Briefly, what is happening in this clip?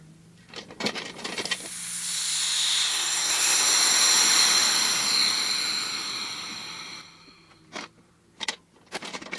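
Metal clicks and knocks as the lid of a resin-casting pressure pot is fitted and clamped down.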